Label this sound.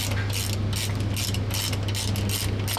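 ratchet wrench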